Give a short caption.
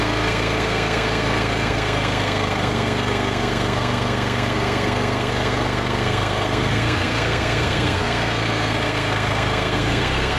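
Honda GX340 single-cylinder engine running without load, no pulley fitted on its crankshaft, started after sitting a couple of weeks.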